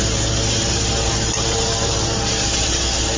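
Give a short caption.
Oil-marinated jumbo scallops sizzling on a hot gas grill grate as they are laid down one at a time with metal tongs.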